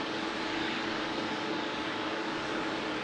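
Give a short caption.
Boeing 777 twin-engine airliner on its landing roll: steady jet engine noise with a low hum.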